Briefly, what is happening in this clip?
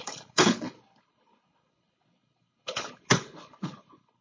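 A partly filled plastic water bottle being flipped and landing again and again: a run of short knocks and thuds, many in quick pairs as it hits and bounces.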